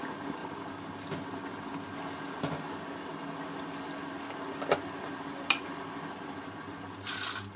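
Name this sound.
induction cooktop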